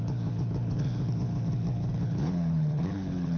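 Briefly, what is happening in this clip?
Arctic Cat snowmobile engine revving up and down over and over as it pushes through deep powder snow.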